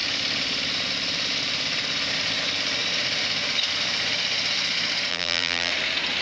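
Small gasoline engine running steadily, with an even low hum under a dense rushing noise.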